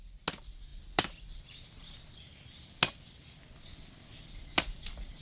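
Chopping blows, a blade striking hard: five sharp strikes at uneven intervals, the last one fainter.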